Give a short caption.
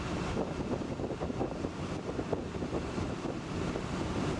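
Wind buffeting the microphone over moving harbour water.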